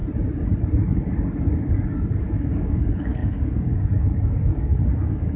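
Jet airliner cabin noise during the climb just after takeoff: a steady low rumble of the engines and rushing air, heard from inside the cabin.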